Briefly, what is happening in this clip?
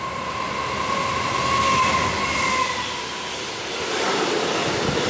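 Container freight train wagons running past close by, a loud rumble with a rapid, uneven clatter of wheels over the rails.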